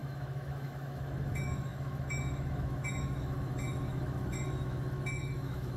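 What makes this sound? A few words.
train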